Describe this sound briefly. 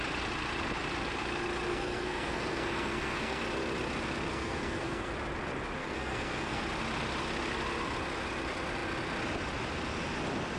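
Go-kart engine running at speed on track, its note rising and falling as the kart accelerates along the straights and eases off into the corners.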